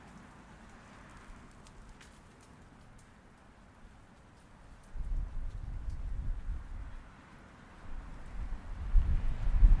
The Glebe, Ottawa, ON, Canada - Walking With Sounds of a Ladder
Recorded with an H5 portable microphone on a pedestrian pathway close to a busy roadway. The metal tapping at the beginning was a painter on a ladder, which was later followed by regular car and walking sounds. It was an extremely windy day, so it wasn't optimal conditions for recording.
24 October 2016, ~16:00